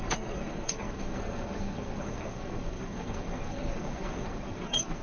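Inside a Mitsubishi-engined bus: steady engine and road rumble, with a few light clicks and rattles in the first second.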